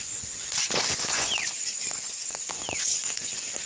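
Outdoor ambience: a steady high-pitched insect drone, two short falling bird chirps, and a few knocks and rustles from the phone being handled as it is moved.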